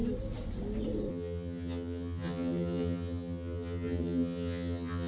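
Domestic pigeons cooing: an unbroken run of low, repeated coos, with a few faint clicks.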